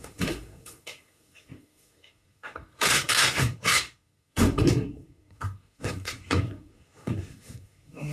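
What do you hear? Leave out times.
Irregular knocks, clunks and scrapes from a push mower's engine and metal deck being handled and shifted.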